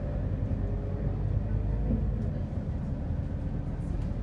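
Scania K230UB single-deck bus heard from inside the passenger cabin while under way: a steady low engine drone with a faint whine and road noise.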